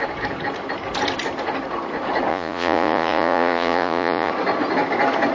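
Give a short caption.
Narrow-gauge electric tram running slowly past, its steel wheels clicking and clanking on the rails with a steady rumble.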